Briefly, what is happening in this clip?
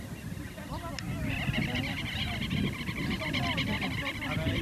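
Upland geese calling.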